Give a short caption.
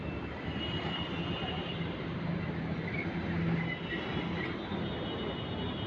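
Heavy road traffic: the engines and tyres of passing auto-rickshaws, trucks, scooters and motorcycles run in a continuous steady din, with short high-pitched tones sounding now and then.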